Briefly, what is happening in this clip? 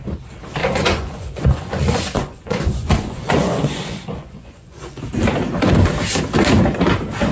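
Knocks, bumps and scrapes of a piece of office furniture being worked back out of a tight spot by hand, irregular throughout.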